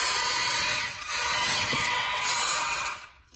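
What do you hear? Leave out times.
Small electric motor and plastic gearbox of a cheap 4x4 RC truck whining as it drives, its tyres rolling on tile.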